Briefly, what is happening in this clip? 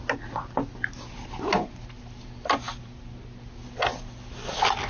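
Handling noises as a quilt is pulled out from under a stopped sewing machine's presser foot: a scattering of short, soft rustles and clicks at irregular intervals.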